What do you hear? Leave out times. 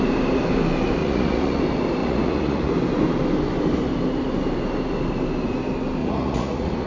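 New Woojin-built Seoul Line 8 electric subway train slowing as it pulls into the station.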